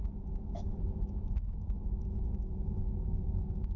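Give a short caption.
Airliner taxiing on the ground, heard from inside the cabin: a loud, steady low rumble of the jet engines and the wheels on the pavement, with a steady hum and scattered light clicks and knocks.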